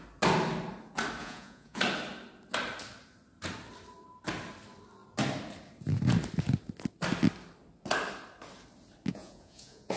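Footsteps going down tiled stairs and across a tiled floor, a sharp thud about every three-quarters of a second, each with a short echo. A bit past halfway comes a quick run of heavier thumps.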